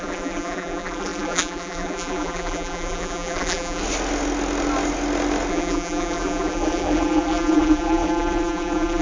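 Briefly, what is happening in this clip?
A vehicle running.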